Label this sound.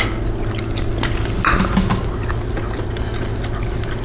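chewing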